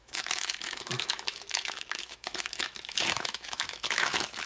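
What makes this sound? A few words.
foil wrapper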